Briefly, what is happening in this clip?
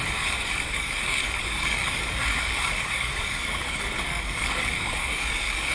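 Steady rush of water along a Hobie 21SE catamaran's hulls as it sails through chop, under a constant low rumble of wind on the microphone.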